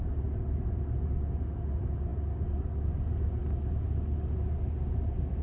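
Road and engine noise inside a moving car's cabin: a steady low rumble with a faint even hum over it.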